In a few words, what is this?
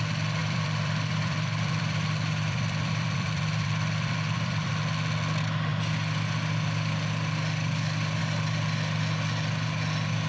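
drilling rig engine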